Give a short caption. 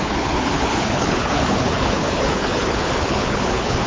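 Large waterfall rushing steadily, with wind buffeting the microphone in gusts.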